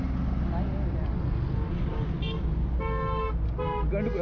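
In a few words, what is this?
vehicle horn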